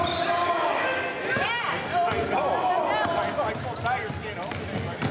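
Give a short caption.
Basketball being dribbled on a hardwood gym floor, with sneakers squeaking as players cut and drive. Voices call out over it, and the sound echoes in the large hall.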